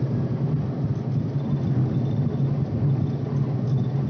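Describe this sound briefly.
ATR 72 turboprop engine and propeller droning steadily as heard inside the cabin while the plane rolls along the runway.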